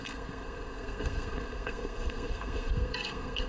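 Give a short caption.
Wooden spoons set down on a ceramic dessert plate.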